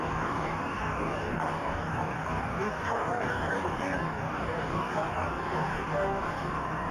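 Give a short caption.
Outdoor racetrack background noise with faint distant voices.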